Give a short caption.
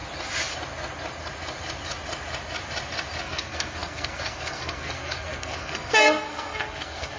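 Diesel-hauled passenger train approaching, its wheels clicking over the rail joints in a steady rhythm that grows louder as it nears.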